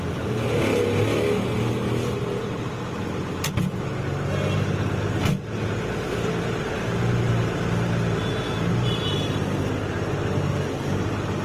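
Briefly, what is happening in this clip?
Truck engine running steadily as the truck drives.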